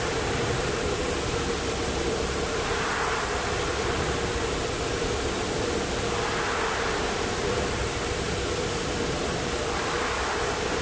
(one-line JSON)
{"title": "Seraing, Belgique - Enormous pumps", "date": "2009-08-01 10:15:00", "description": "This is an archive recording of the several enormous pumps, which were turning when this factory was active. It was pumping water in the \"Meuse\", in aim to give water to this enormous blast furnace.", "latitude": "50.61", "longitude": "5.55", "altitude": "77", "timezone": "Europe/Brussels"}